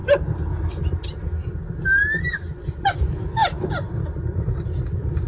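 Two people laughing hard inside a car, with short breathy bursts and a few high squealing whoops that slide down in pitch, over the low steady rumble of the car.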